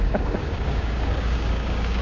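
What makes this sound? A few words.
vehicle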